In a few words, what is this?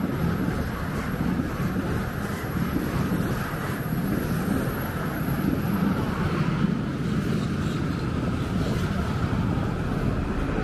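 train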